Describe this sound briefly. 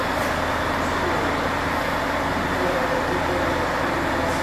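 A steady low mechanical drone with an even noise beneath it.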